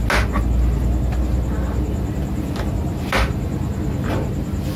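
Two sharp knocks, about three seconds apart, with a few fainter ticks, as a metal utensil and a papaya are handled on a plastic cutting board.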